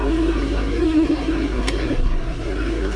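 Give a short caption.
Branson compact tractor's diesel engine running steadily as the tractor drives, with a few sharp clanks along the way.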